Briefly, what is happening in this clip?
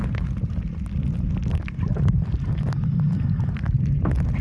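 Underwater sound from a camera held under the sea: a steady low rumble of moving water with dense, irregular crackling clicks.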